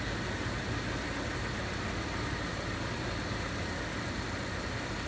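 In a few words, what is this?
car engine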